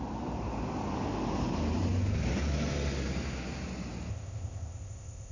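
A motor vehicle passing by, its rumble and tyre noise swelling to a peak a little past one and a half seconds in and then fading away.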